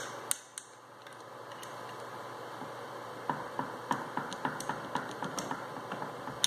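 Metal parts of a Mitsubishi starter motor clicking and ticking as the motor yoke is twisted and worked loose from its gear housing. There are a few sharp clicks near the start, then a fast, irregular run of light ticks from about halfway, ending in a louder click.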